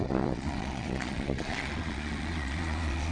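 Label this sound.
lorry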